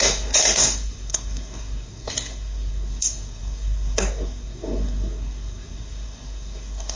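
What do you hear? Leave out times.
Metal magnet rods and steel balls clicking and clacking as they snap together and are handled.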